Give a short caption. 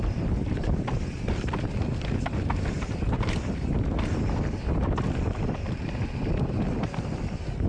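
Wind buffeting the microphone: a steady low rumble with scattered small ticks.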